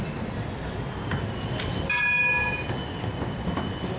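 A rail vehicle rumbling past, with a brief high ringing tone about two seconds in.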